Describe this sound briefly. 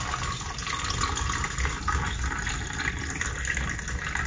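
Coffee poured from a pot into a ceramic mug: a steady stream of liquid splashing into the cup.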